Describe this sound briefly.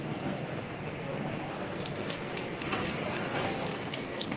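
A knife chopping fish on a wooden chopping block.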